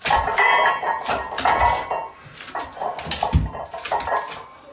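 Iron weight plates clanking and rattling on a barbell loaded to 180 kg during a heavy back squat: a run of sharp metallic knocks, some ringing briefly, with two heavy low thumps about two and three and a half seconds in.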